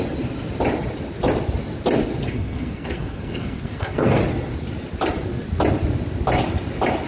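Footsteps in open sandals slapping on a concrete rooftop floor, a sharp slap roughly every half-second to second.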